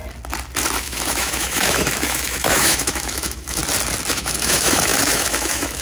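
Clear plastic wrapping around a rolled diamond painting canvas crinkling as it is handled and opened, with a few sharp crackles.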